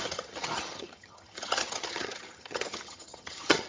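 Packing paper and cardboard rustling and crinkling as hands dig into an opened shipping box, with one sharp click near the end.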